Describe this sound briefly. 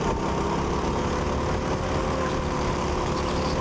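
Go-kart engine running at speed, heard from the driver's seat, a steady buzzing engine note over a heavy low rumble.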